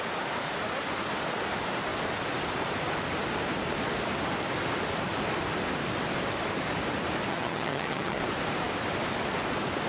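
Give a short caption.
Large waterfall in flood, a torrent of muddy water pouring and crashing over rocks.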